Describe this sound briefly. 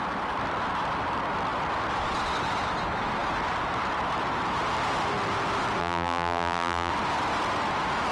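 Dense motorway traffic passing at speed.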